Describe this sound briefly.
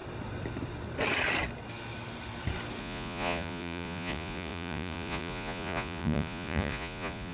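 Scattered light metallic clinks and knocks of condenser parts and tools being handled.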